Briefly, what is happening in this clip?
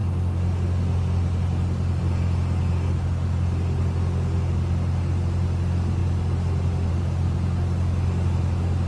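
Cessna 172's piston engine and propeller droning steadily, heard inside the cockpit, throttled back for the landing approach.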